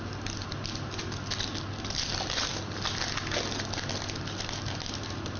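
A Topps Chrome trading-card pack's wrapper crinkling as it is peeled open by hand: a dense run of quick, irregular crackles.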